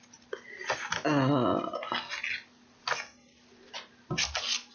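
Sheets of glossy junk mail and paper being handled, with scattered rustles, crinkles and clicks, under a faint steady electrical hum. About a second in comes a short wordless vocal sound falling in pitch, the loudest thing.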